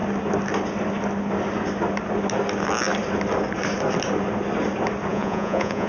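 Table knife spreading chicken-and-stuffing filling on a slice of bread: faint soft scrapes and small clicks, busiest about halfway through, with a brief louder scrape about three seconds in.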